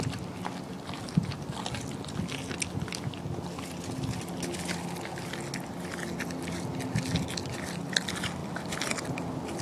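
Dog chewing a chunk of raw green tripe: faint, irregular wet clicks and crunches of its teeth working the tripe, thickest in the middle and dying away about a second before the end.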